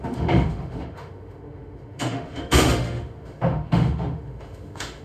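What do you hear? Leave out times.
A refrigerator door being opened and things being moved about inside it as someone tries to make room for a juice carton, giving a series of knocks and clatters.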